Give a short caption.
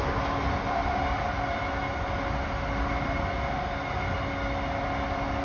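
Running noise inside a JR East E235 series commuter train car at speed: a steady rumble of wheels on rail under a constant hum.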